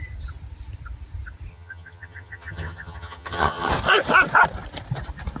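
A dog barking three times in quick succession about three and a half seconds in, after a run of rapid high chirps.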